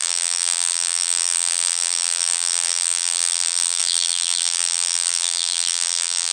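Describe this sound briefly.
Insects.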